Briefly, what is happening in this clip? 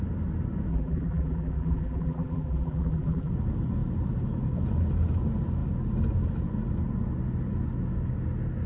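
Steady car road noise heard from inside the cabin: engine and tyres making a low rumble with a constant low hum.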